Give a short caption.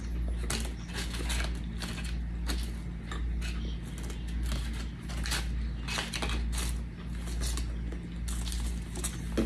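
Food packaging crinkling and tearing, with scattered small clicks and taps, over a steady low hum.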